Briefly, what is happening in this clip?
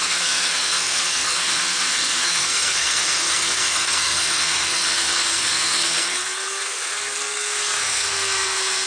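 Angle grinder spinning up and cutting through a steel pipe: a steady high whine over a grinding hiss.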